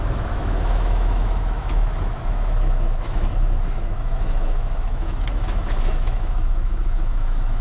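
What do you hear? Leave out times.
Semi tractor's diesel engine running steadily as the truck moves, heard from inside the cab.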